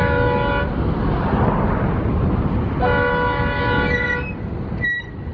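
Diesel locomotive's air horn sounding in long blasts, one ending about a second in and another from about three seconds to four and a half, over a steady low rumble.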